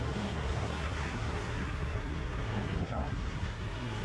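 Sea-Doo RXT-X 300 personal watercraft running at speed over open lake water: a steady engine hum with wind buffeting the microphone and the rush of water off the hull.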